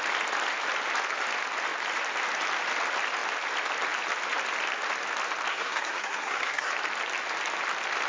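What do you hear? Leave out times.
Large concert-hall audience applauding steadily after an orchestral performance, a dense, even clapping that holds its level throughout.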